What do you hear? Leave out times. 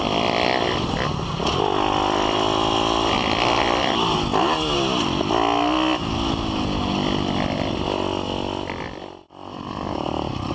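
Pit bike's small single-cylinder engine heard from on the bike, revving up and falling back again and again as the rider accelerates and shifts along a dirt track.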